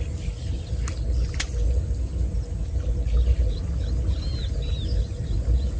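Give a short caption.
Outdoor ambience by a pond: a steady low wind rumble on the microphone.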